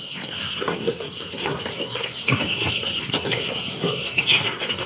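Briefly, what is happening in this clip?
A flock of young chickens calling continuously, many short high cheeps overlapping.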